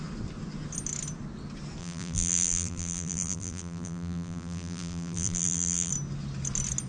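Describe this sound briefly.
Insects calling from the riverbank vegetation in shrill bursts: four of them.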